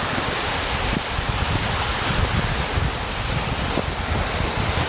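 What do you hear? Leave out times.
Small freshwater lake waves breaking and washing over a pebble shore, with wind buffeting the microphone as a low, uneven rumble.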